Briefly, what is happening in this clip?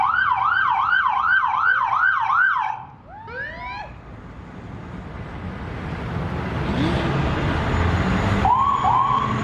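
Sirens on passing fire department vehicles: a few single rising whoops.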